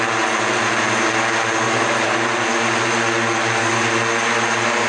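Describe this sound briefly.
SkyDrive SD-03 eVTOL hovering on its electric-driven propellers: a steady hum of several rotor tones over a rushing hiss of air.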